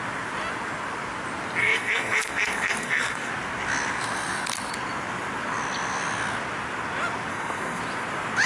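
Mallard ducks quacking: a quick run of about six quacks about one and a half seconds in, then a single drawn-out call that falls in pitch near the end.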